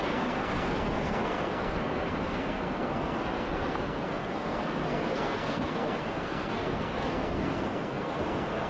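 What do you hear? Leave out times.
Whitewater of a river rapid rushing steadily around a kayak, with wind rumbling on the microphone.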